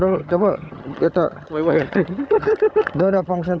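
Loud human voices talking close to the microphone, with a run of short, evenly repeated syllables about two and a half seconds in.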